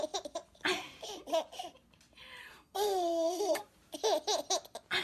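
Baby laughing in short, quick bursts of giggles, with one longer drawn-out squeal about three seconds in.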